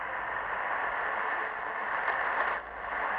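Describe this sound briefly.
Shortwave radio receiver tuned to 6965 kHz, with a weak pirate broadcast buried under heavy static and interference noise.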